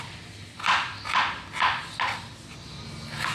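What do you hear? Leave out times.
Kitchen knife cutting through raw potato and tapping down on a plastic cutting board: about eight sharp chopping taps at an uneven pace.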